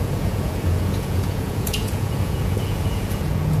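A quiet room with one small click about halfway through, as a paintbrush digs hardened acrylic paint out of its container.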